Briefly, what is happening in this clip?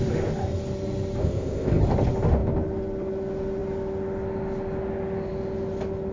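Inside a trolleybus: a low rumble with a steady two-note electrical hum as it slows to a stop.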